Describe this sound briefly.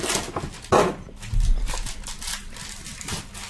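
Trading-card packs and cards handled: irregular crinkling and tearing of pack wrappers and the crisp rustle of cards being flicked through.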